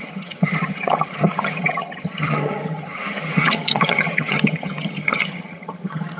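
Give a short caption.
Underwater ambience heard through a submerged camera: irregular crackling clicks and bubbling.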